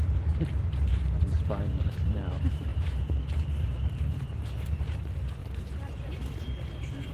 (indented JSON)
{
  "title": "walking with GPS positioning device, Aporee workshop",
  "date": "2010-02-01 13:12:00",
  "description": "radio aporee sound tracks workshop GPS positioning walk part 3",
  "latitude": "52.52",
  "longitude": "13.41",
  "altitude": "39",
  "timezone": "Europe/Tallinn"
}